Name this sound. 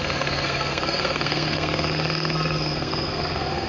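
diesel truck engine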